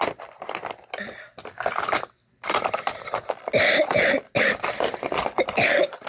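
A person coughing, with two loud coughs about three and a half and five and a half seconds in. Light clicks and clatter of plastic toy cars being handled come before them.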